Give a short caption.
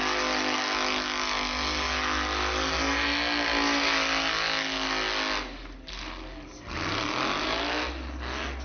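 El Chromino, a Chevrolet El Camino, doing a burnout: the engine is held at high revs while the rear tyres spin on the pavement, with a steady hiss over the engine.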